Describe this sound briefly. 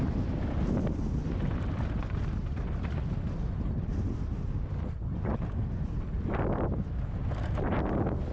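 Wind rushing hard over the camera microphone of a downhill mountain bike at speed, over the rumble and rattle of knobby tyres and the bike on a rough dirt and rock trail, with frequent short knocks from bumps.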